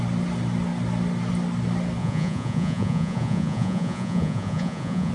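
A steady low machine hum with a regular throb, about three pulses a second.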